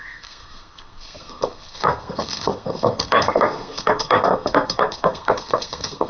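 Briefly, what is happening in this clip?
Black peppercorns being crushed under a stone roller on a flat grinding stone.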